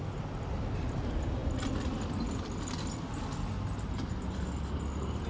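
Car traffic on a road: a car driving past over a steady low rumble.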